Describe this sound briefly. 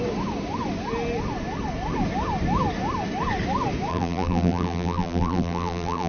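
Indian Railways passenger coaches running through a station at speed, a steady rumble of wheels on track.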